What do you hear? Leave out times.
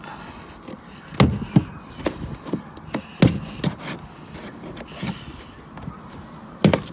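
Plastic trim removal tool prying and hands wiggling a car's plastic dashboard trim around the headlight switch, giving sharp plastic clicks and knocks as its clips are worked loose.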